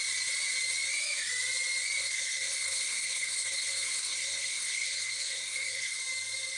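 Makerfire Armor Blue Bee 65 mm micro FPV quadcopter in flight: its tiny motors and propellers make a steady high-pitched whine. The pitch wavers slightly with throttle changes, briefly around a second in, and the whine grows a little fainter toward the end.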